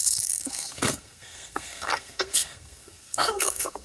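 A single sneeze about a second in, then a baby's short vocal sounds near the end.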